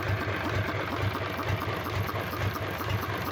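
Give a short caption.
Freshly rebuilt Mitsubishi Fuso D16 diesel engine, out of the truck, running steadily at idle.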